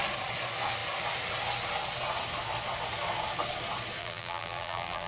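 Water poured onto onions browned in hot oil, sizzling with a steady hiss as it boils off, while a metal spoon stirs in the pot with a few light clicks.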